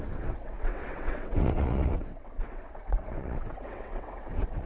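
Wind buffeting the microphone, a rushing rumble with a louder gust about one and a half seconds in.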